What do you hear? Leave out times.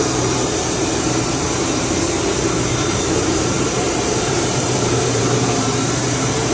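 Carpathian SM 110 manual band sawmill running on its 11 kW electric motor, the band blade cutting steadily through a log with a high hiss.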